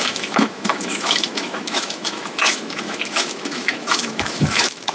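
Hands kneading soft, sticky bread dough in a plastic basin: irregular squelching and pressing sounds, with one sharper hit about half a second in.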